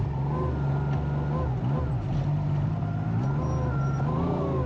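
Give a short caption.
Kubota R430 compact wheel loader's diesel engine running under way, its pitch rising and falling several times as the revs change, heard from inside the cab.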